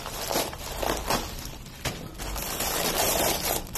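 Plastic bubble wrap and a bubble mailer crinkling as they are pulled open by hand from a tape-wrapped tube. The rustling comes in irregular bursts and grows louder in the second half.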